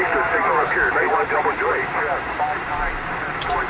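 A distant amateur station's voice received on 2-metre single sideband through the Elecraft K3 transceiver: thin, narrow-band speech over a steady hiss of band noise, coming in by sporadic-E (E-skip) propagation.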